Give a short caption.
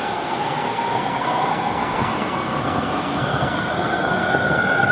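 Electric commuter train pulling out of the station, its traction motors whining in several tones that rise in pitch as it accelerates, growing louder.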